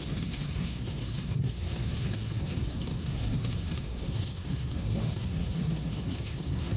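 Spicy qeema macaroni sizzling steadily in a pan on a lit gas burner, with a metal spatula scraping and scooping through it and clicking against the pan now and then.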